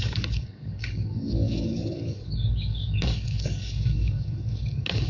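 Leaves and twigs of a potted water apple tree rustling as water shoots are pinched off by hand, with two sharp snaps, one about three seconds in and one near the end.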